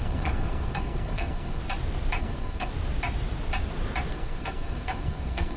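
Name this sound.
clock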